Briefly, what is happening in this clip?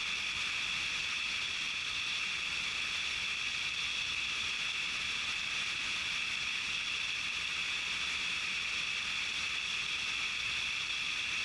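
Light aircraft in level flight, heard through a camera on its wing: a steady, loud rush of airflow mixed with the engine and propeller drone, unchanging throughout.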